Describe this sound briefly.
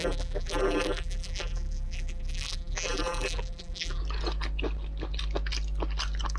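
Close-miked crackling and clicking of raw marinated shrimp shells being peeled by hand and chewed, with wet mouth sounds and several louder crunchy bursts. A steady low hum runs underneath.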